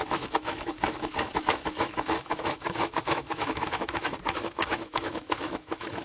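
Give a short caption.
Plastic Spirograph gear wheel driven round inside a toothed ring by a pen, its teeth ticking rapidly against the ring while the pen scratches on the paper.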